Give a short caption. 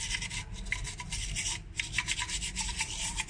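Toothbrush scrubbing carbon deposits from the inside of a wet Mitsubishi Montero Sport EGR pipe.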